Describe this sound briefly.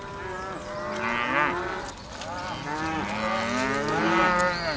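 A herd of cattle lowing, many moos overlapping one another without a break.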